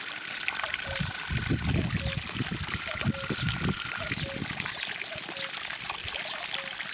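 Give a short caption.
Water trickling and pouring steadily into a garden koi pond.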